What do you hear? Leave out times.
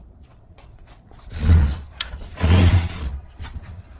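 E-bike battery's plastic case being slid and turned on a wooden workbench.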